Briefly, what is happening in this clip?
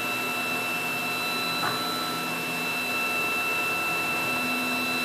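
The stepper motors of a 3D printer driving a 445 nm diode laser head through a photo-engraving pass run steadily.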